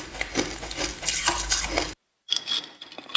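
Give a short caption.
Close-up crunching of chunks of freezer frost ice being bitten and chewed: a dense run of sharp cracks and crackles.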